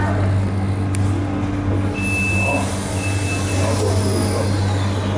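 Cabin sound of a standing EN57 electric train: a steady low electrical hum under indistinct voices. About halfway through come two short high beeps over a hiss that fades away.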